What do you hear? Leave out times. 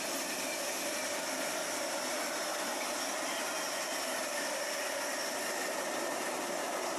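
Freight train carrying lorry trailers passing on the far track, its wheels running over the rails.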